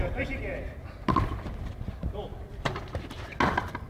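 Frontenis rally: a rubber ball is struck by a stringed racket and hits the fronton wall, giving sharp, short impacts. Two loud hits come about a second in and again a little over three and a half seconds in, with a softer one between them.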